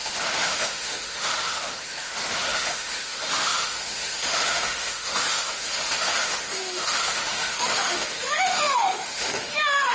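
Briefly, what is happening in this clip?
A push-to-charge toy race car's motor whining steadily.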